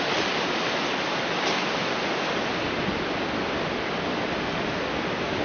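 Steady, even rushing hiss of water, with no single drops or splashes standing out.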